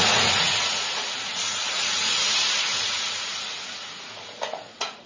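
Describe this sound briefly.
Cucumber puree hitting a hot steel kadhai and sizzling loudly.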